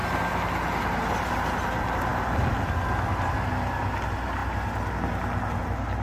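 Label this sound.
truck engine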